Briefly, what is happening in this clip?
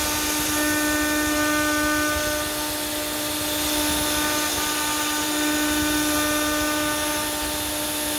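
Stepcraft M.1000 CNC router running a job. The spindle spins up to a steady whine and mills a foam board with the dust-extraction vacuum going.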